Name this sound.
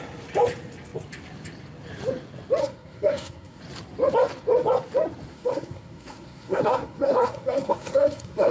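dog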